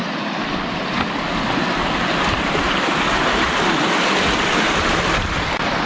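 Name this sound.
rain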